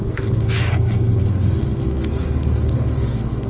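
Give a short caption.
Outboard motor of a boat on the river running steadily, a low even hum.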